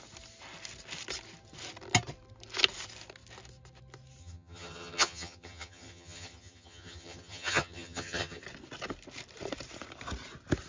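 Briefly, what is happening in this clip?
Cosmetics packaging being opened by hand: paper or plastic wrapping tearing and crinkling, with a scattering of sharp clicks and taps as the box is handled.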